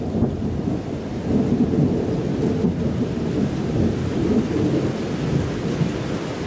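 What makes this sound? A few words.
thunder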